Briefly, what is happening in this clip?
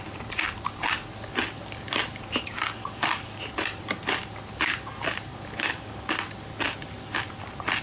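Close-up crunching of raw buckwheat groats coating a frozen passion fruit chunk as it is bitten and chewed: a dense, irregular run of sharp crackles and crunches with a few short pauses.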